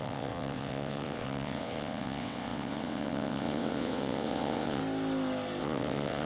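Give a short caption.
Small-block Chevrolet V8 of a two-wheel-drive pickup running hard at high revs, under heavy load as it drags a weight-transfer pulling sled. The engine note holds fairly steady throughout, wavering slightly in pitch.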